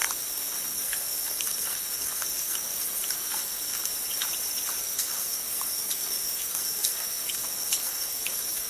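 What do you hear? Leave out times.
Wild boar feeding at fermented-corn bait.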